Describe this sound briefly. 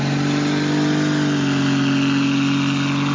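Cummins inline-six turbo-diesel in a third-generation Dodge Ram pickup held at steady revs during a burnout. The engine note stays at nearly one pitch, wavering slightly, with a hiss above it.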